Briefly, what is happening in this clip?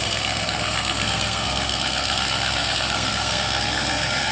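Sand-pump dredger's engine running steadily under load as it pumps sand-and-water slurry out of its raised discharge pipe, with a steady rushing hiss over the engine.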